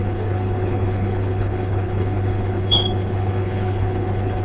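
Steady low electrical hum with fainter higher overtones, like an appliance or mains buzz in a small room. A brief high-pitched chirp sounds about three seconds in.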